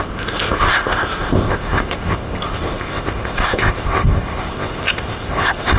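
Kayak paddle strokes close to the microphone: irregular splashes, drips and light knocks as the paddle blades dip and the shaft moves, about nine short crackles spread through.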